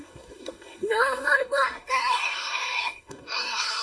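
A young child's high voice letting out three long, wordless calls with short breaks between them, starting about a second in: the first wavers up and down in pitch, the next two are held steady.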